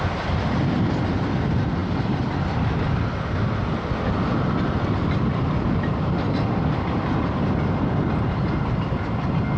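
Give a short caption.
A long diesel-hauled freight train of container wagons passing at speed: a steady rumble of locomotive engines and rolling wagons with wheels clattering over rail joints.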